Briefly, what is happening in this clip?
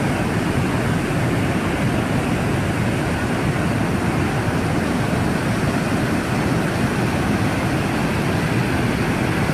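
Wide, low river waterfall with white water spilling over a broad rock ledge, rushing steadily and evenly.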